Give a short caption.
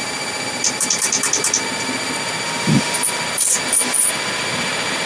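Light plastic clicks and rattles from the K'NEX claw-game machine as it is handled.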